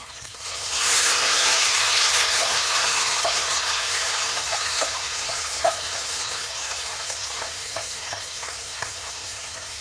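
Marinated chicken pieces tipped into hot mustard oil with whole spices, setting off loud sizzling that swells up about half a second in and slowly dies down. A wooden spatula scrapes and knocks through it as the marinade is pushed out of the bowl.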